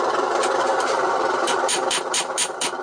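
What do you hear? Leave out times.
Hand hammer striking a red-hot 5160 steel knife blank on an anvil.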